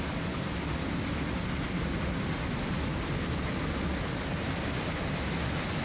Dunnet Head, Highlands - Cliffside bird colony
I'm no ornithologist, so I couldn't tell you what kind of birds these are but they looked not unlike gulls and there were hundreds of them - and others - along the cliffs here at Dunnet Head. I climbed down the cliff as far as I felt comfortable to get closer but quickly got too scared to try to descend any more.
Thurso, UK, May 2016